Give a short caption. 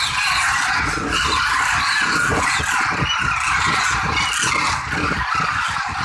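A large flock of demoiselle cranes calling together, a dense unbroken chorus of many overlapping croaking calls, with an irregular low rumble and thumping underneath.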